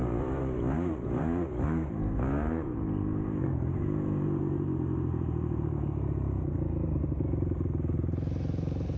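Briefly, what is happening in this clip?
Dirt bike engine running at a steady pitch while riding.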